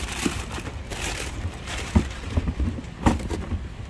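Tissue paper crinkling and rustling in a cardboard shoebox as sneakers are pulled out, in repeated bursts with a couple of sharp knocks against the box.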